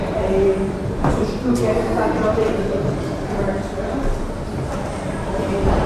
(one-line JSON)
{"title": "Discovery Museum, Newcastle upon Tyne, UK - Discovery Museum Closing Building Announcement", "date": "2016-09-07 15:55:00", "description": "Inside Discovery Museum just before closing to public. Children's ride sounds, lifts, museum staff and public, tannoy announcement for building closing to public. Recorded on Sony PCM-M10.", "latitude": "54.97", "longitude": "-1.63", "altitude": "52", "timezone": "Europe/London"}